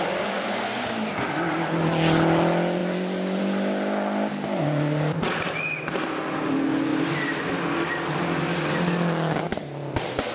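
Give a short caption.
Lancia Delta HF Integrale rally car's turbocharged 2.0-litre four-cylinder engine driven hard, revving up through the gears again and again, with sharp pops and cracks among the revs.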